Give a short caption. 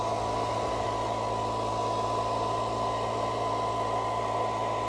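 An electric cart's air blower running steadily as it blows air over tomato flowers to pollinate them: an even rush of air with a constant whine and a low hum under it.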